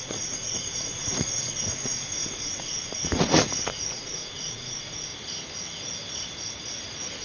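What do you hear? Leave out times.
Crickets and other night insects chorusing: a steady, evenly pulsing high trill. A few sharp clicks break in.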